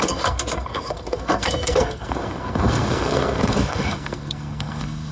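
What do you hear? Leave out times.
Handling noise in a car's footwell: scattered clicks, taps and rustling.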